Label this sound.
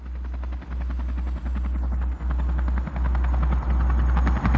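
helicopter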